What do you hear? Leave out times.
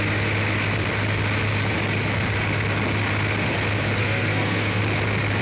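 Escort 355 tractor's diesel engine running steadily while the tractor drives along a road, heard close up from the seat near the upright exhaust. Loud and even, with a strong low note.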